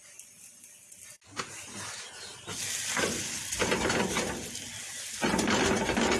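Hands pressing and sliding a radish paratha around on a hot black tawa, a dry rustling scrape of dough on the griddle. It starts about one and a half seconds in and comes in two louder spells, the second the loudest.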